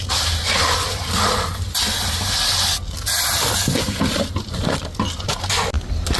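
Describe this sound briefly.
Irregular scraping and knocking of concrete block laying: a shovel scraping through mortar and hollow concrete blocks being pushed and set into it.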